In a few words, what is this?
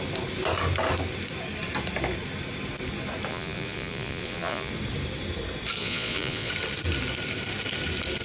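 frying oil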